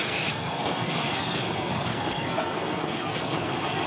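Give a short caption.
Automatic tissue box packing machinery running: steady machine noise.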